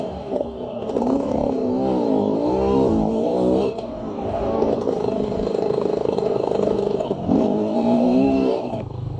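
Dirt bike engine revving up and down as the bike rides off-road, its pitch rising and falling again and again, with a brief drop about three and a half seconds in.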